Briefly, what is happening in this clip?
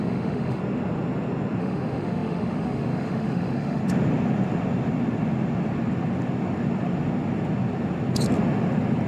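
Steady low drone of an airliner cabin, engine and air-flow noise.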